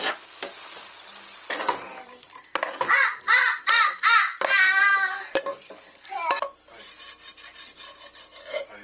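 Ground meat sizzling in a nonstick skillet while a spatula stirs and scrapes it. Midway comes a run of loud, high, wavering squeaks as the meat is scraped out of the skillet into a saucepan, followed by light clicks of utensils and pans.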